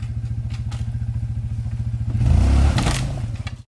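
ATV (quad) engine running with a steady low chug, then revving up louder for under a second about two and a half seconds in, with some clatter as the machine works against a tree. The sound cuts off abruptly near the end.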